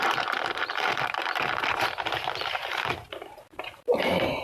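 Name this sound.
plastic bag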